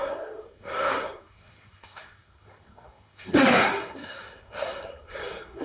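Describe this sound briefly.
A weightlifter breathing hard and gasping between reps, late in a 15-rep set of 90 kg barbell back squats.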